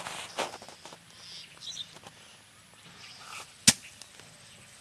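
A hoe chopping and scraping into dry soil, with one sharp, loud knock about four seconds in.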